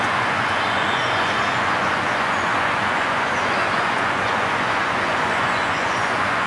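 Steady, even rushing background noise, with a few faint high bird chirps over it.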